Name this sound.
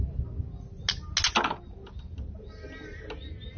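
shama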